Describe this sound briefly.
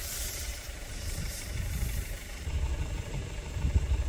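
A car driving, with a steady low engine and road rumble.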